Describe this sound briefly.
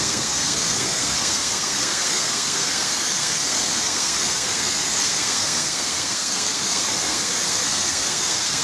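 Large waterfall pouring into its plunge pool: a loud, steady rush of falling water.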